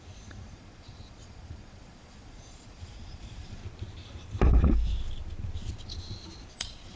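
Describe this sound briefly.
Small titanium framelock flipper knife on a bearing pivot being handled, with a few sharp, thin metallic clicks as the blade snaps open and locks.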